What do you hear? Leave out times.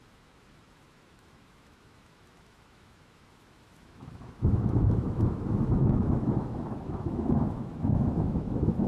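Rolling thunder over steady rain. A faint rain hiss.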